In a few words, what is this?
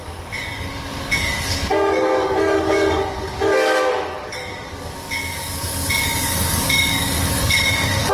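train horn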